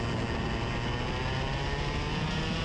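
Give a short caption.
Two-stroke TaG Cadet racing kart engines running at race pace.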